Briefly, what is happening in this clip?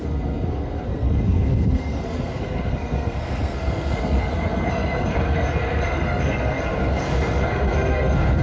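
BNSF local freight train's diesel locomotives passing with a deep engine rumble.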